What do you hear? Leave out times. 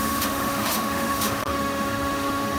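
Metal spatula scraping and clacking against a steel wok as fried rice is stir-fried.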